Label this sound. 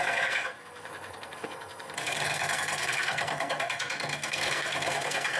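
wood lathe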